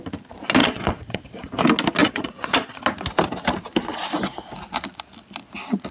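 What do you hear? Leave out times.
A cardboard advent calendar being handled and a door pushed and pried open: irregular crackles, clicks and taps of card and plastic tray, coming in dense clusters with short pauses.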